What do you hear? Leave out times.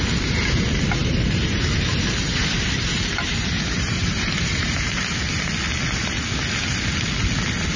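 Pork belly sizzling in a grill pan on a portable butane gas stove, a steady frying hiss.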